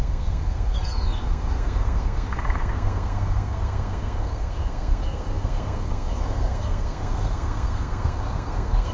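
Outdoor ambience: a steady low rumble with faint, scattered bird calls, and one short call about two and a half seconds in.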